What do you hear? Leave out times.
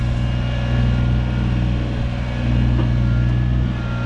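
Kubota BX23S compact tractor's three-cylinder diesel engine running.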